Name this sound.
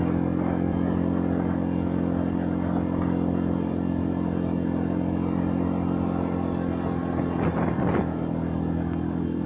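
snowmobile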